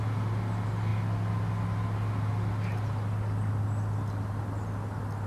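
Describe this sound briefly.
A steady low hum throughout, with faint, scattered bird calls over it.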